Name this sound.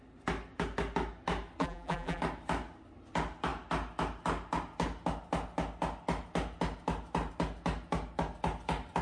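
knocking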